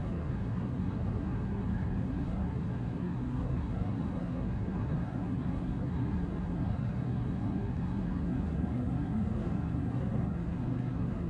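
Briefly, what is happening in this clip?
Gator Tail GTR40XD surface-drive mud motor running at a steady cruising speed as the boat travels, with water rushing along the hull.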